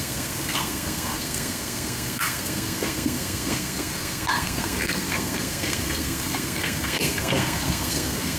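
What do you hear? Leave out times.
A person chewing mouthfuls of salad and pasta close to the microphone, with about five sharp clicks of a fork against the bowls scattered through.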